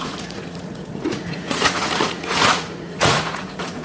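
Close-up crunching and chewing of a crispy-breaded fried chicken wing: a handful of crunches in the second half, the sharpest one near the end.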